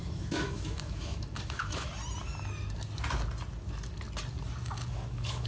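A hand kneading and squeezing a moist shami kabab mixture in a steel bowl: soft squishing with a few sharp clicks.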